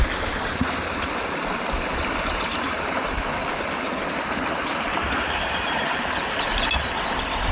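Steady rush of water pouring from a drainage pipe into a creek, with one short sharp click about six and a half seconds in.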